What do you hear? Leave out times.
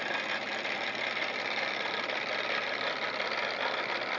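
Hot-air model Stirling engine running steadily, belt-driving a tin-toy carousel: a fast, even mechanical clatter and ticking from the engine's moving parts and the spinning tin ride.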